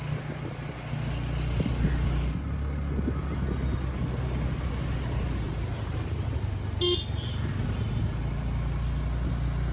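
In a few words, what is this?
vehicle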